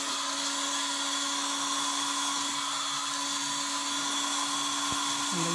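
Hot-air rework station blowing steadily with a constant whine, heating the EEPROM chip on a set-top box circuit board to desolder it.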